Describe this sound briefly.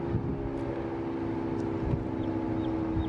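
Federal Signal 3T22 outdoor warning siren sounding its multi-tone chord, the pitch drifting slowly lower and the level easing off.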